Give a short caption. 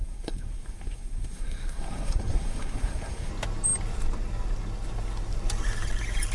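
Steady low outdoor rumble of wind and lake water around an open fishing boat, rising and falling in strength, with a few faint sharp clicks scattered through it.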